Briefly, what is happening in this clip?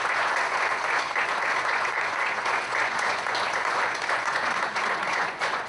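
Audience applause.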